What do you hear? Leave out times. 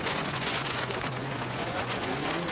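Autocross race car engine heard from inside the cockpit: held at steady revs.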